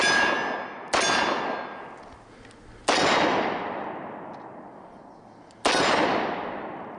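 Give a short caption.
Taurus 605 snub-nose .357 Magnum revolver firing single shots, fifteen in all.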